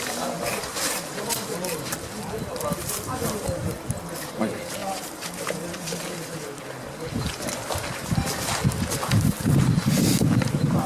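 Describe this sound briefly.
Indistinct conversation among several people, with scattered clicks and knocks throughout.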